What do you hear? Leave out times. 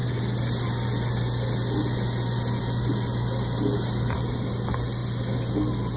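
Steady low electrical hum under a faint hiss, with a few faint ticks.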